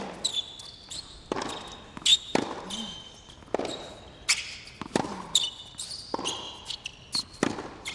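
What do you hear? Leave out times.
Tennis practice rally.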